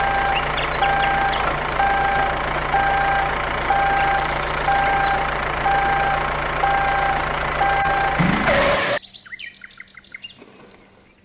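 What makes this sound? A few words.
tractor engine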